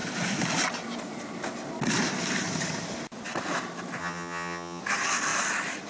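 Snowboard sliding and scraping over snow, with a sharp knock about two seconds in, a smaller click shortly after, and a short louder scraping hiss near the end.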